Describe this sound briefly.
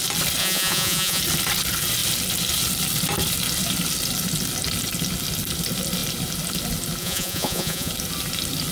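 Pork and carrot pieces sizzling steadily as they fry in a pot.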